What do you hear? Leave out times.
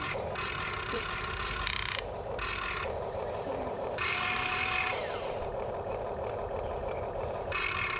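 Electric motors of a Huina RC excavator whining in short bursts that start and stop sharply as the boom, arm and bucket are driven to dump a load into a toy dump truck, over a steady low hum.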